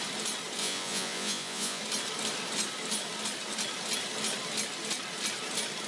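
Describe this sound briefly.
Nanjiang HD-200 roll-fed square-bottom paper bag making machine running, a steady mechanical hum with a fast, even clacking rhythm.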